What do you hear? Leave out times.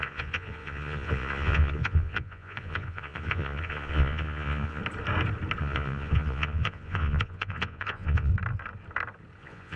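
Whitewater rapids rushing and splashing around a plastic kayak, heard from a bow-mounted action camera, with frequent sharp splashes against the hull.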